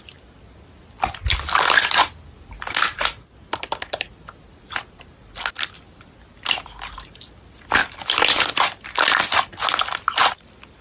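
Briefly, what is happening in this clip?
Red clear slime packed with small clay fruit slices being poked, squeezed and stretched by hand.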